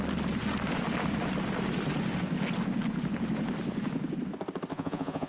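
Helicopter flying, a steady rapid rotor chop over an engine hum; it drops in level about four and a half seconds in.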